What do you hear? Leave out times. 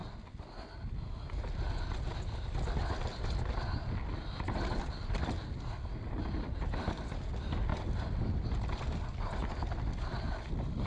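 Mountain bike riding fast down a dirt trail: knobby tyres rolling on loose dirt and the bike rattling over bumps in many small knocks, with wind buffeting the microphone throughout.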